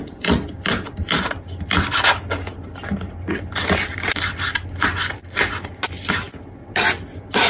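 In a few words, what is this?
knife chopping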